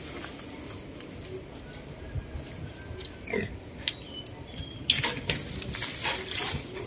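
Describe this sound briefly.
Leaves and twigs rustling in short scattered bursts as a monkey moves through the branches of a leafy fruit tree.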